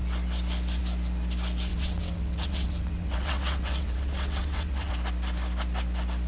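Paintbrush scrubbing oil paint onto canvas in quick, repeated short strokes that come in several runs. A steady low electrical hum runs underneath.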